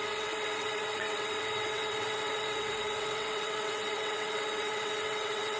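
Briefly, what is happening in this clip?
Electric hand mixer starting up and beating egg whites in a steel bowl, a steady motor whine.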